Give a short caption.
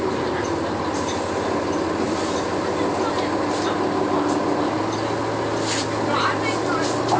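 Interior of a 2014 NovaBus LFS hybrid city bus (Cummins ISL9 diesel with Allison EP40 hybrid drive) under way.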